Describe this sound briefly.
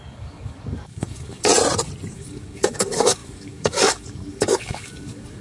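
Metal ladle scraping and knocking against a metal kadai as it stirs wet, masala-coated pork chunks. A quiet start.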